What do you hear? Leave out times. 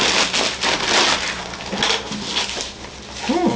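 Plastic packaging rustling, crinkling and tearing as a courier pouch is cut open and a bubble-wrapped package is unwrapped by hand, with many small irregular crackles and clicks.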